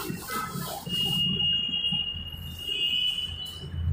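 A thin, high-pitched steady tone, like a faint whistle, begins about a second in and holds for nearly three seconds over quiet room noise, after a short hissing rustle.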